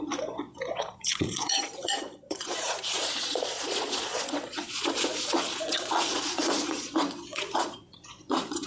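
Close-miked eating of wet fried noodles: slurping, chewing and wet mouth clicks, with a longer hiss through the middle.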